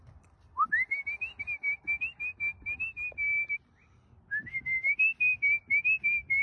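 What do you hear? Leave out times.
A person whistling two long warbling phrases, the first sliding up into a wavering high note.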